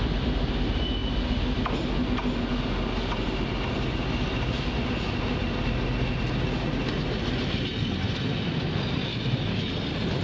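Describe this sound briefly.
Freight train hauled by a CP 1400-class diesel locomotive rolling directly over the microphone.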